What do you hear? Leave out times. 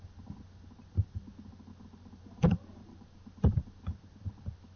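Computer keyboard keystrokes, pressed one at a time at an uneven pace, as code is typed.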